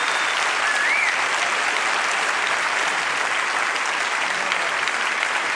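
Large audience applauding, dense steady clapping throughout.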